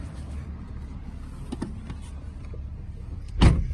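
A 2013 Chevrolet Impala's door shutting with one heavy thud about three and a half seconds in, after a few light clicks and rustles of someone getting into the driver's seat over a steady low rumble. The outside noise drops once the door is closed.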